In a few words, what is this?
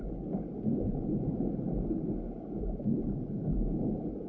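underwater water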